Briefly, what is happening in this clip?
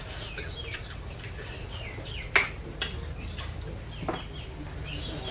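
Birds chirping in the background: short, high calls again and again.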